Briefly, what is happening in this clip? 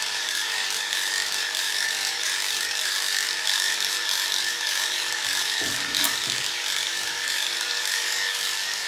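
Electric dog-grooming clippers running steadily as they blend the coat on a spaniel's back, a steady high-pitched motor hum.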